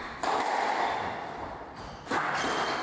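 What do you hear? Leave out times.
A squash rally.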